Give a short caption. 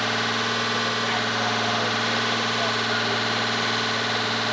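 Honda engine idling steadily, heard at the exhaust tailpipe, with a steady hiss of exhaust flow. It is running with head gasket sealer circulating to seal a blown head gasket.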